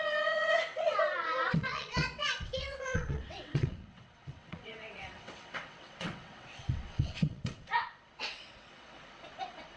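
A young child's high voice calls out in a long drawn-out note and then chatters for about four seconds. After that come scattered light thumps and knocks of bare feet on the floor, with a few short vocal sounds.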